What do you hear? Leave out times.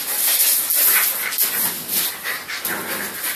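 Eurasier puppy and adult dog play-wrestling: panting, with many quick clicks and scuffles of their claws scrabbling on a tiled floor.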